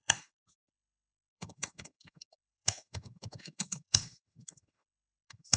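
Typing on a computer keyboard: irregular runs of keystrokes, with a few louder single strokes standing out.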